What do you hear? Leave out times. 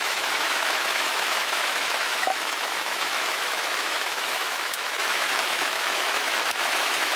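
Heavy rain falling steadily in a continuous, even hiss.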